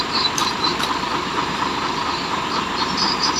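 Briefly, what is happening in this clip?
Domestic cat meowing now and then, over a steady outdoor chirring background.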